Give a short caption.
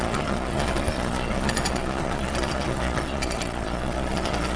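Zetor 7011 tractor's diesel engine running steadily.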